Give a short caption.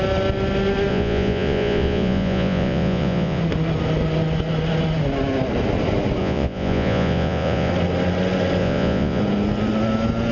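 Rotax racing-kart engine at full race pace.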